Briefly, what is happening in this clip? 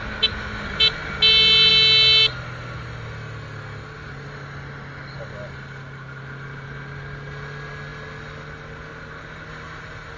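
Sport motorcycle engine heard from the rider's seat.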